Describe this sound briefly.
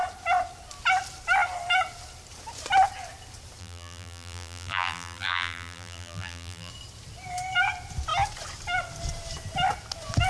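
Pack of beagles baying as they run a rabbit's track.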